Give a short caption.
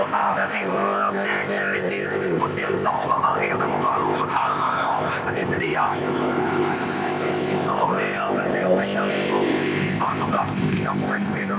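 Several folkrace cars racing around a dirt track, their engines revving up and down in pitch as they accelerate and lift through the corners, with the sound of several cars overlapping.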